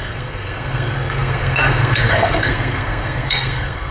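A metal spoon clinking lightly against a glass bowl and glassware while scooping, about five separate clinks, over a faint low steady hum.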